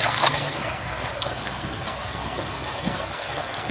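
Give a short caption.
Shallow stream running over stones, with scattered small clicks and ticks.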